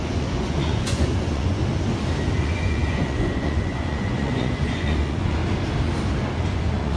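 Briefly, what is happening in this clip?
London Underground 1972 tube stock trains: first one running at a distance.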